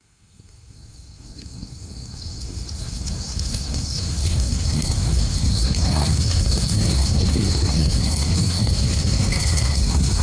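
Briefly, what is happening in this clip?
Outdoor night ambience fading in: insects chirring in a steady high pulse, with a handful of short croaking frog calls now and then, over a low rumble.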